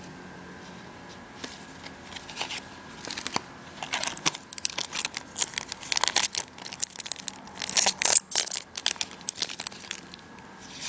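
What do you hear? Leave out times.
Foil trading-card booster pack wrappers crinkling and being torn open, in bursts of rustling.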